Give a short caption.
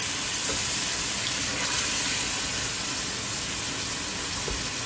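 Fried onions and mashed tomatoes sizzling in hot oil in a pot while a wooden spoon stirs them, with faint scrapes of the spoon.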